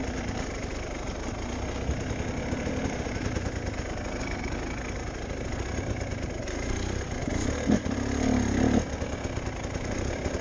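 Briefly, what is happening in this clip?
Enduro motorcycle engine being ridden on a dirt trail, the throttle opening and closing.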